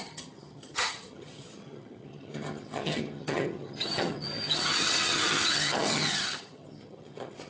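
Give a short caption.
Cordless drill-driver backing screws out of the oven's sheet-metal top cover.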